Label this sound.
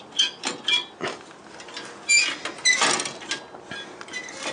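metal parts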